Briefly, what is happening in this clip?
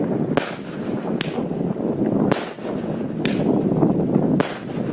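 Cosmic Fireworks 'Flaming Phoenix' 133-shot single-ignition firework cake firing.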